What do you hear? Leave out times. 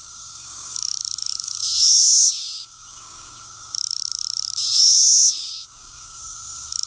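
Brood X periodical cicadas calling.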